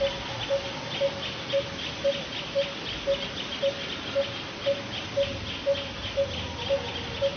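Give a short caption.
Outdoor animal ambience.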